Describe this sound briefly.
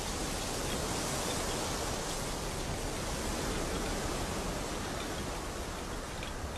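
Steady rushing wind, an even noise that holds at one level.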